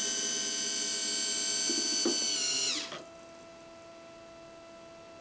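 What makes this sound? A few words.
model motor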